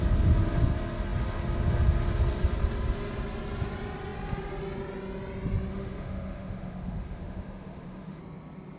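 DJI Mavic Pro quadcopter's propellers buzzing as it flies overhead and away, several steady tones fading gradually. Low wind rumble on the microphone in the first few seconds.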